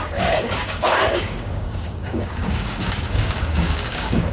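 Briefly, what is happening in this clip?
Gloved hands handling and rustling pieces of a large aloe plant, giving scattered short noises over a steady low rumble.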